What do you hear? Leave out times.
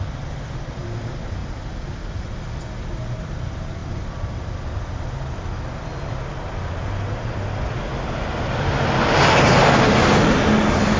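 Road traffic noise with a steady low engine rumble while cars sit stopped in a queue.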